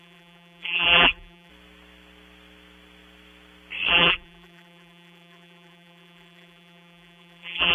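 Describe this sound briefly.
Barn owl owlets giving short rasping hiss calls.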